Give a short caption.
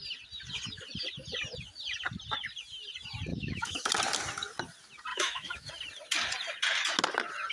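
A flock of backyard hens and roosters clucking without pause, many short overlapping calls.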